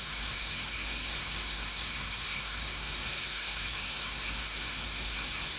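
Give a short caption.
Electric welding arc burning steadily on 8-inch steel pipe: a continuous hiss with a constant high tone over it, unbroken throughout.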